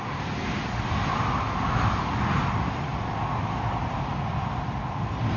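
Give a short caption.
Wind and heavy sea surf in a steady low rumble.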